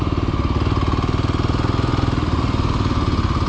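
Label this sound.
motorcycle engine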